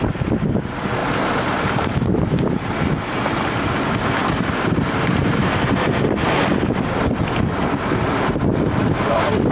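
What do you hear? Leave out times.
Wind buffeting the microphone over the steady noise of a vehicle on the move. The noise is loud and gusty, rising and falling throughout.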